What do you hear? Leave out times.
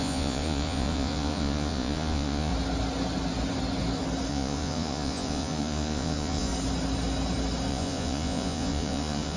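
2000 Amada AP3367V punch-and-laser machine cutting sheet metal.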